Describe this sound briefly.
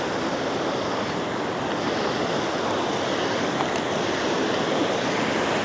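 Floodwater rushing steadily.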